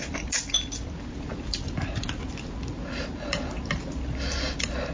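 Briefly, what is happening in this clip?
Close-up eating: chewing and wet mouth clicks as food is eaten, with now and then a clink of a utensil against a dish.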